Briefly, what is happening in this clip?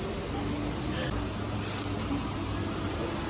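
City transit bus heard from inside the cabin: a steady low engine and road rumble, with faint passenger voices in the background.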